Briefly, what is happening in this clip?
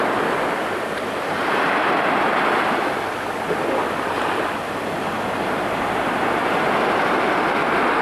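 Small waves breaking and washing up a sandy beach.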